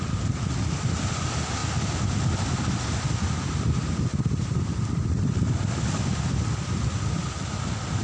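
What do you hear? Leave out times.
Wind buffeting the microphone in a steady loud rumble, with surf washing in around the shallows.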